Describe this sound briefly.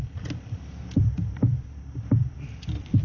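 A run of dull thumps and knocks in a boat, about eight of them at uneven spacing.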